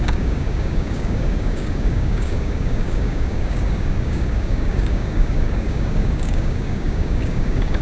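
Steady low rumbling noise, with faint scattered clicks of a ratchet wrench turning the steering-column nut.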